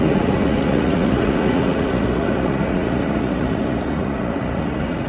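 A steady, distant mechanical drone with a faint low hum, slowly easing off. No swan calls can be heard.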